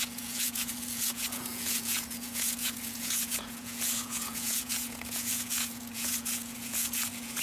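1989 Fleer cardboard baseball cards slid and flicked one past another in the hands, a steady run of short soft clicks and rustles. A steady low hum runs underneath.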